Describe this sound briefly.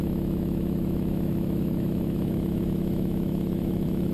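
North American AT-6D's nine-cylinder Pratt & Whitney R-1340 Wasp radial engine droning steadily in flight, heard from inside the cockpit.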